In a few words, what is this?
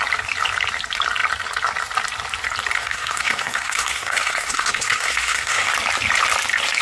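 frying pan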